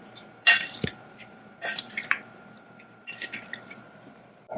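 A spoon tossing juicy chopped cucumber, mango, tomato and pineapple in a glass bowl: a few short wet squishes and scrapes.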